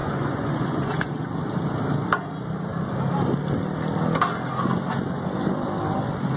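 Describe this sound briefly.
Chunky watermelon juice sloshing as it is stirred and scooped with a steel ladle in a large steel pot, with several sharp clinks of the ladle and glass mugs against the metal, over steady street noise.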